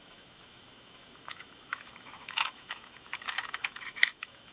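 Plastic Plarail toy train car of the Kiha 183 series being handled and turned over in the hands: a run of light plastic clicks and rattles that starts about one and a half seconds in and grows busier, loudest near the end.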